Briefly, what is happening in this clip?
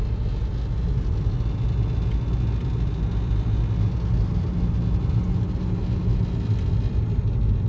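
Steady rumble of a moving car heard from inside the cabin: road and engine noise while cruising.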